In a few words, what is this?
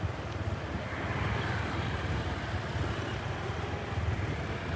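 road traffic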